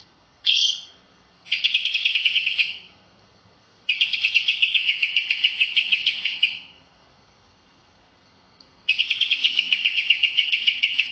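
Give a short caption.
Songbird calls from a masteran training recording.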